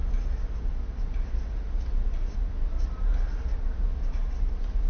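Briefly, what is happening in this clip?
Pen scratching on paper in short, faint strokes as handwriting is written out, over a steady low hum.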